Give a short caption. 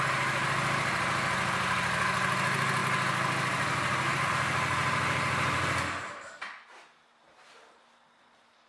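Honda Shadow 750 Phantom's V-twin engine idling steadily, loud and close.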